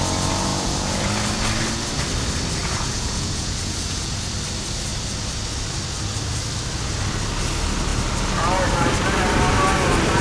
新光路, Pingzhen Dist. - in the railroad crossing
in the railroad crossing, Cicada cry, Traffic sound, The train runs through
Zoom H6 XY
Pingzhen District, Taoyuan City, Taiwan, 28 July, 09:05